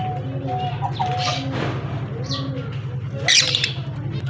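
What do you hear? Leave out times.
Lovebirds chirping and calling in an aviary, with short, sharp high-pitched calls.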